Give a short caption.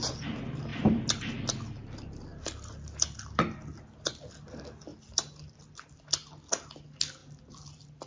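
Close-up mouth sounds of eating a curried chicken drumstick by hand: biting meat off the bone and chewing, with many short wet clicks and smacks.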